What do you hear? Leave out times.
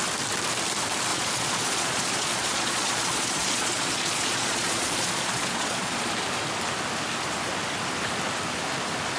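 Water dripping and trickling off a mossy rock overhang, with a rain-like patter.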